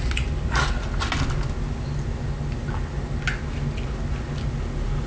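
A steady low background hum with scattered small clicks and crackles of cooked shrimp being peeled by hand over a plate.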